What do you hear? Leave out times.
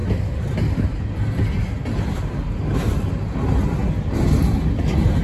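Freight cars (tank cars and open-top gondolas) of a CSX train rolling past: a steady low rumble of steel wheels on rail.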